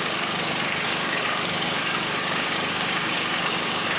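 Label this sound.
impact wrench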